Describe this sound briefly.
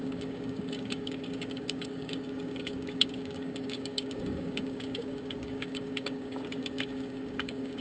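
Underwater sound picked up by a submerged camera: a dense, irregular crackle of sharp clicks over a steady low hum, faint throughout.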